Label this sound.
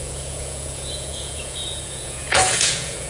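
air rifle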